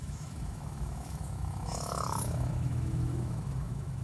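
Steady low rumble of a Kia Timor sedan's engine and road noise heard inside the cabin while it drives slowly in traffic. A brief indistinct voice comes in about halfway through.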